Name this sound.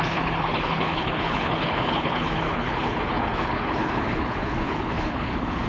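train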